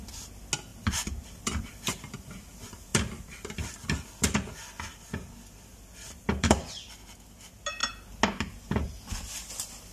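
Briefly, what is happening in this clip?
Plastic slotted spatula scraping and tapping in a nonstick frying pan as a pancake is worked loose, with the pan knocking on a glass cooktop: a run of irregular clicks and knocks.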